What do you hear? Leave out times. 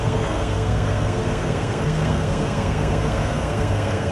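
Loud, unbroken harsh noise from contact microphones on a calculator being rubbed against sandpaper and on an angle grinder cutting through a car tire. It is a rough scraping texture over steady drones.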